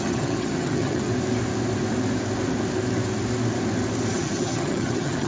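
Pan of vegetables cooking on a gas stove, with a steady low rushing hum and a brief high hiss about three and a half seconds in.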